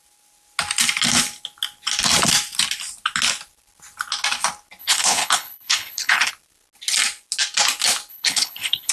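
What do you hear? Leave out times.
A kitten's claws scratching and scrabbling on a cat tower's sisal-rope post and carpeted platforms as it climbs. Irregular bursts of scratching come with short silences between, and a few carry a dull thump.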